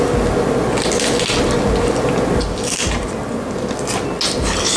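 Close-up chewing of a lettuce wrap filled with fried fish and fresh vegetables: wet, crisp crunches at irregular intervals of a second or two, with a sharp click about four seconds in.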